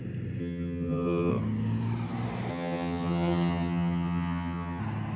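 A motor vehicle's steady low engine hum, with a rushing noise that swells through the middle and then fades.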